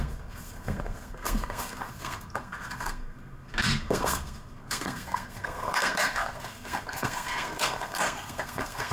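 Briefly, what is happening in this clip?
Hands opening and handling a cardboard trading-card box and its contents: scattered rustles and light clicks, with a few sharper knocks.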